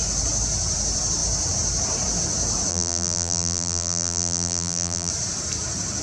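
Steady high-pitched insect drone with a low rumble underneath.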